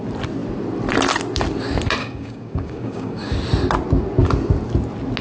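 Thick butter slime packed with foam beads being pressed and poked by fingers on a glass board, giving sharp crunching crackles and pops over soft squishes. The crackles come in short clusters, with a run of quicker pokes in the second half.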